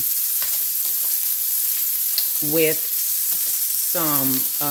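Chicken frying in butter in a nonstick skillet: a steady sizzle. A few short bits of voice cut in at the start, about two and a half seconds in and near the end.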